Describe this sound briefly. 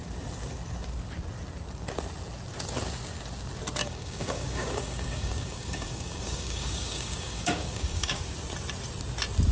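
Bone-in ribs sizzling over glowing charcoal on a wire grill rack: a steady hiss with sharp crackling pops scattered through.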